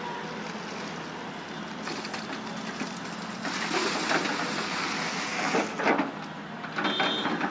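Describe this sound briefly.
Tata Hitachi EX200 excavator's diesel engine running steadily while it digs.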